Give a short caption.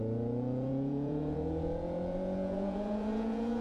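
Honda CB650R's inline-four engine heard from the rider's seat while riding.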